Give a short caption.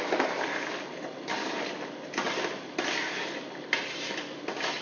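Chopped onions, garlic, jalapeños and celery pushed by hand off a plate into a Dutch oven.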